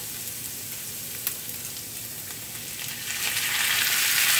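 Shredded cabbage sizzling steadily in a hot cast iron skillet, with a single light click about a second in; about three seconds in, raw seasoned fish pieces are tipped into the pan and the sizzling grows much louder.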